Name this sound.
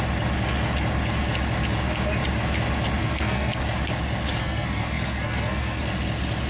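diesel locomotive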